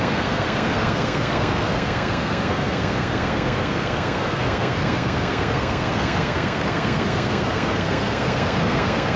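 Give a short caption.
Large 7–9 ft ocean surf breaking, a continuous even wash of wave noise with no distinct single crashes.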